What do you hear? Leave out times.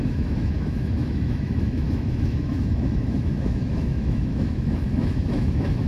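Empty coal hopper cars of a long freight train rolling past, a steady rumble of steel wheels on the rails.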